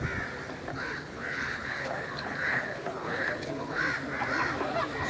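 Many birds calling over one another, short calls repeating about twice a second, with a sharp click near the end.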